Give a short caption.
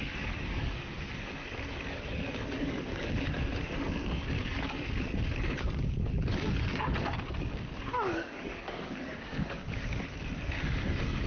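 Mountain bike rolling fast down a dirt trail: steady wind rush on the bike-mounted camera's microphone over tyres crunching on dirt.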